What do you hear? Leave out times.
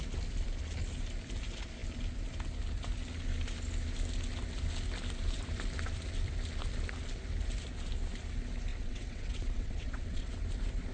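Steady low rumble of wind buffeting the phone's microphone, with a faint steady hum and scattered light ticks over it.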